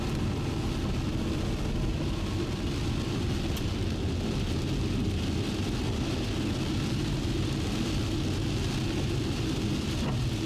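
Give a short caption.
Rain drumming on a car's windshield and roof, over steady road and engine noise, heard from inside the moving vehicle.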